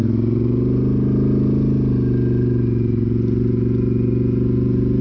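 Polaris Sportsman 850 ATV's parallel-twin engine running through an MBRP aftermarket exhaust. Its pitch rises a little in the first second, then holds at a steady speed.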